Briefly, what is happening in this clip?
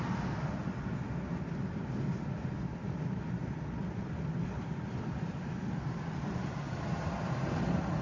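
Steady road and engine noise inside a pickup truck's cabin at highway speed.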